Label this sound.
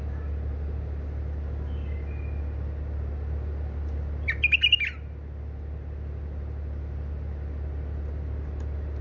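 bulbul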